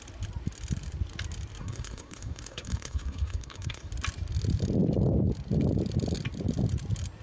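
Bicycle being ridden, with light rattling and scattered clicks from the bike. About five seconds in come three loud, low rumbling bursts.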